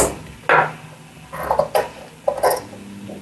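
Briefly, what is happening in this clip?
Tailor's shears snipping through stitched cloth and buckram, trimming the seam allowance around a neck facing: a run of short, sharp snips at uneven intervals.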